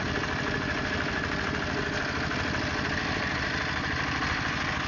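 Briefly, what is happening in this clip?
Quick G1000 two-wheel hand tractor's diesel engine running steadily with a fast, even chug as it pulls through paddy mud.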